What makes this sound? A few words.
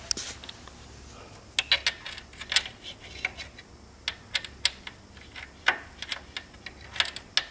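plastic parts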